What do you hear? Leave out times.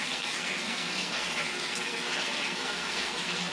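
Aquarium water running and bubbling steadily, the tank's water circulation, with faint ticks and a low hum beneath.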